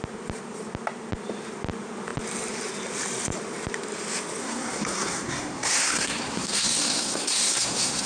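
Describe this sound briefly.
Honeybees buzzing around an opened beehive in a steady hum.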